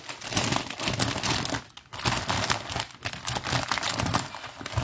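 Plastic packaging crinkling and rustling as it is handled: the small zip-lock sachets of round diamond-painting drills, with a short lull about two seconds in.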